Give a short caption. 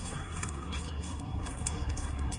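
Hands working a thick masala paste into raw beef chops in a bowl: soft wet squelches with scattered small clicks. A low steady hum sits underneath.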